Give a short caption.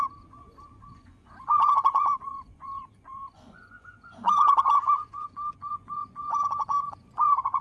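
Zebra dove (perkutut) cooing.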